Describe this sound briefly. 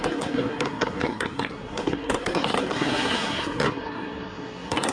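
Fireworks display: a dense, continuous run of bangs and crackles from shells and comets bursting.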